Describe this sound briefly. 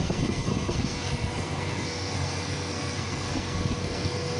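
Steady mechanical hum of a plastic injection moulding machine running.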